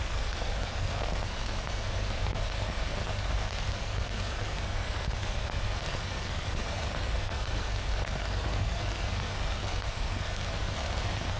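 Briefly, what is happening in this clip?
Steady hiss with a low hum and scattered sharp clicks and crackles, and nothing else: the empty soundtrack of a silent newsreel film.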